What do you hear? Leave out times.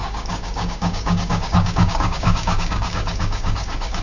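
Eraser rubbed back and forth on paper to rub out pencil lines.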